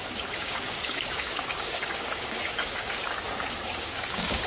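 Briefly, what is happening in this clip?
Water steadily trickling and pouring from small garden fountains, with water spilling over the lips of glazed urn fountains into a pond.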